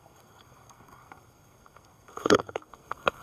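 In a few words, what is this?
fishing reel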